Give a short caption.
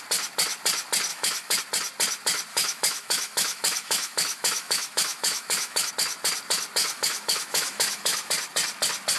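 Lister A single-cylinder stationary engine running steadily, driving the generator that powers the lights.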